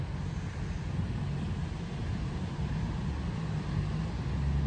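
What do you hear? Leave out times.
Street traffic.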